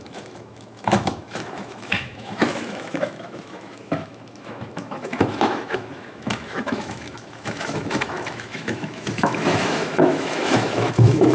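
Handling noises from unpacking a cardboard box by hand: scattered rustles, scrapes and knocks as the flaps are opened, with a few harder knocks near the end as a hard plastic tool case is lifted out.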